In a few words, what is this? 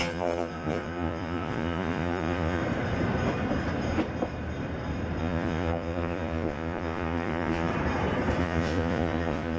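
train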